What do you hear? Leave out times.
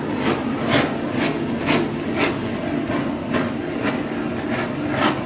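Handheld gas torch burning with a steady hissing flame, played over wet acrylic pouring paint to heat it, with occasional faint ticks.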